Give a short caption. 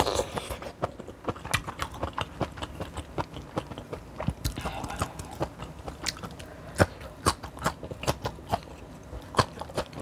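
Close-miked eating: steady chewing with many small sharp crunches.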